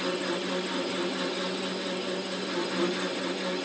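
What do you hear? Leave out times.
Metal lathe running steadily while a tool takes a facing cut across the face of a large steel flange: a constant machine hum under the continuous scraping of the cut.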